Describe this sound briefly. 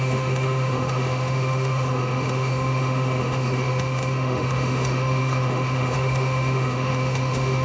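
Automatic wire-fed arc welder working on the joint between a hydraulic cylinder rod and its rod-end eye: a steady electric hum with several fixed tones under a fine crackle from the arc.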